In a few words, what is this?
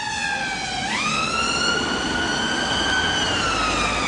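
ambulance siren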